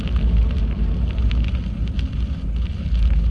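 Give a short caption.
Loud, steady low rumble of wind on the microphone of a moving bicycle, with rolling tyre noise from the ride.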